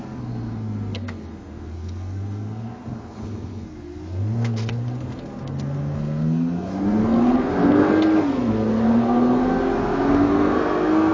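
BMW E90 328i straight-six with gutted primary catalytic converters and a Rogue Ikon exhaust, heard from inside the cabin. The engine note falls as the car slows, then rises hard as it accelerates, with two upshifts where the pitch drops sharply, the last near the end.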